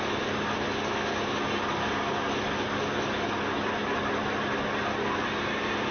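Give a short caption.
Pressure washer running: a steady motor hum under the hiss of water spraying onto a car.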